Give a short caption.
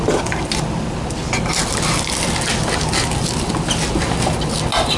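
Hands patting and pressing soft bread dough into metal loaf pans, a soft faint rustling, with a couple of light knocks against the pans.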